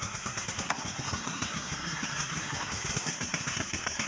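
A small engine running steadily, a fast, even low throb like a motorcycle idling.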